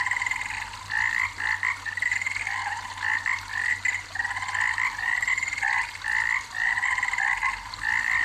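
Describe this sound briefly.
Chorus of common frogs croaking at spawning time.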